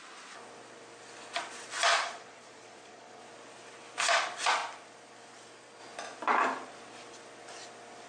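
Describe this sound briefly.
Kitchen prep knocks and clinks: fruit pieces and a knife handled on a wooden cutting board beside a glass mug.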